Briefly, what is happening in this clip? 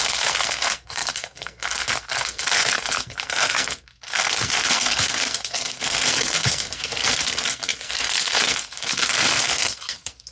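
Clear plastic packaging crinkling and rustling as a bag of diamond painting drills is handled and unwrapped, in uneven stretches broken by a few brief pauses.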